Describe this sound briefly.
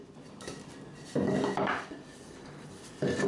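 Short lengths of pine 2x4 being picked up, set down and shuffled on a wooden workbench: wood knocking and scraping on wood in several bursts, with sharp clacks.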